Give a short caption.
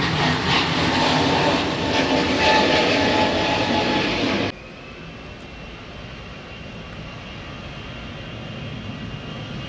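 Jet airliner engines at take-off power: a loud, steady rush with high whining tones that slowly fall in pitch.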